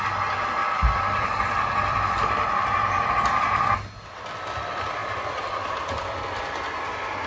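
Model train running on the layout track: a steady whine of the locomotive's motor and the rolling of wheels on the rails. The whine drops away sharply about three and a half seconds in and goes on more quietly.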